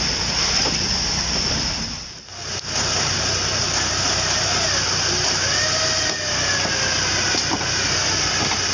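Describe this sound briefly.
A Volkswagen Syncro van's engine running as it drives, heard from inside the cabin.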